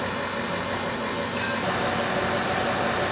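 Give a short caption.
Mobile crane's diesel engine running steadily under load.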